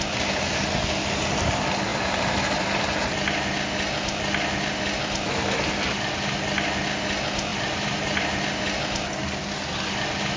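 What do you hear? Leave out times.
Stir-fried noodles with prawns and bean sprouts sizzling in a wok as a spatula tosses and mixes them, over a steady low hum.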